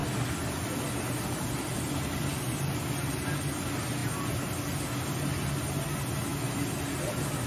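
Sawmill cutting machine running steadily: a constant, unbroken machine drone with a low hum and no pauses.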